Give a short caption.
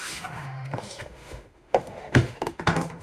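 Cardboard box being handled and its top flaps pulled open: rustling and scraping of cardboard.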